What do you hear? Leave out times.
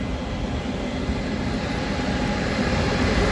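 Class 187 electric freight locomotive hauling tank wagons, approaching and passing close by. The rolling noise grows steadily louder, with faint steady whining tones over it as the locomotive draws level.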